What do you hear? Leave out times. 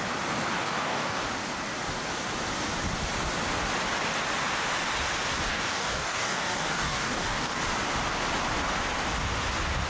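Small sea waves breaking and washing up a sandy beach, a steady wash.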